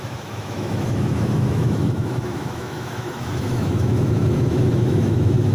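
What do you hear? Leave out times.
Cabin noise of a Bombardier Q400 turboprop in flight.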